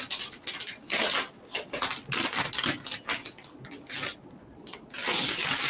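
Clear plastic wrapping crinkling and tearing in irregular bursts as it is pulled off a book by hand, with a longer stretch of crinkling near the end.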